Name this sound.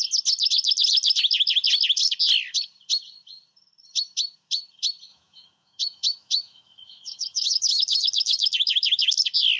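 songbird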